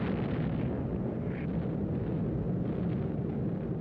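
Steady, dense low rumble of a bombing raid, with explosions running together into one continuous rumble and no single blast standing out.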